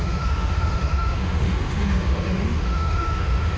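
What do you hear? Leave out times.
Airliner cabin noise: a loud, steady low roar with a thin, steady whine above it.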